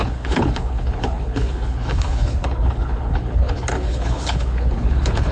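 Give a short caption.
Scattered sharp clicks and knocks of plastic interior trim being handled and pried loose under a Mercedes W210's dashboard, about half a dozen over the stretch.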